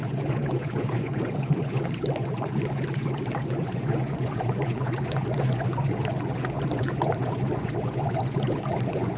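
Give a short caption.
Water boiling in a pot: a dense, steady bubbling that keeps an even level throughout.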